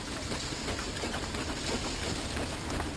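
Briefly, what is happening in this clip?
Old wooden threshing machine driven by mules, running and threshing: a steady, dense rattle with many fine ticks as grain bundles are fed in and straw is thrown out the back.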